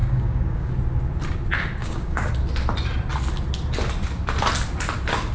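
Footsteps crunching over a debris-strewn floor, irregular steps about two a second starting a little over a second in, over a low steady rumble.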